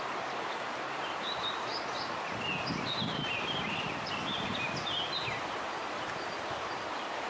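Steady rush of a fast mountain river, with small birds chirping in short high phrases from about one and a half seconds in until about five and a half seconds in.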